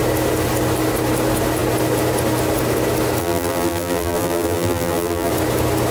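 Patek Philippe Chronometro Gondolo pocket watch movement ticking as its balance and escapement run: a fast, even, light ticking over a steady low hum.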